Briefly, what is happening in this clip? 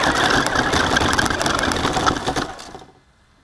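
Traxxas Slash RC truck's electric motor and gears whining, the pitch rising and falling with the throttle over a constant rattle of the drivetrain and tyres on rough ground.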